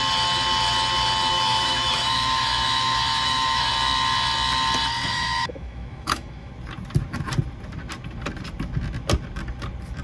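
Small LEGO electric motor driving a plastic gear-reduction train that swings a model railroad bridge on a 56-tooth Technic gear: a steady mechanical whine with a slight shift in pitch along the way. About five and a half seconds in it stops abruptly, leaving only a few faint clicks and taps.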